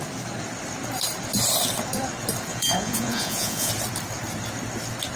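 Eating at a table: a few sharp clinks of a utensil against a bowl, the loudest about halfway, and a short slurp of pancit canton noodles.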